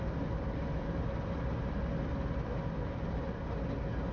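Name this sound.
diesel locomotive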